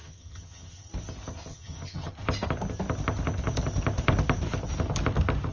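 Stiff paintbrush dabbing resin into fibreglass mat: rapid tapping strokes that become faster and louder about two seconds in, working the resin in and the air out of the laminate.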